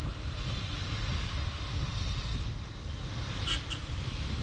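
Motorcycle riding at road speed: its engine runs steadily under heavy wind noise on the rider's microphone.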